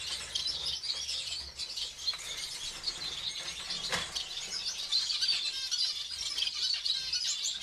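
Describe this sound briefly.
A room of caged finches, zebra finches among them, chirping and calling without pause, many short high calls overlapping into a steady chatter.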